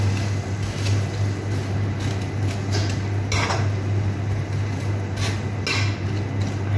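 A cooking utensil scraping and clicking against a nonstick wok while onion and spinach are stirred, with a few sharper knocks, the loudest about five and a half seconds in and again near the end. A steady low hum runs underneath.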